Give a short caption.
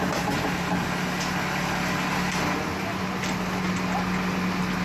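Heavy truck diesel engine running steadily at a constant low hum.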